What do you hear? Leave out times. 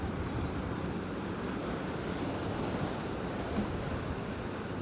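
Choppy sea washing against the jetty, a steady rushing noise, with wind buffeting the microphone in a low rumble.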